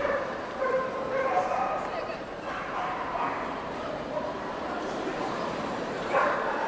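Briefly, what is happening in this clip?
Small dogs yapping and barking again and again over the steady chatter of a crowd.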